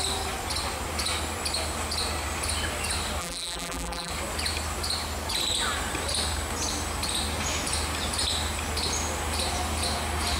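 The last note of a diesel locomotive's horn dies away right at the start. Then faint outdoor sound follows: a high, short chirp repeating about twice a second over a steady low rumble from the distant locomotive.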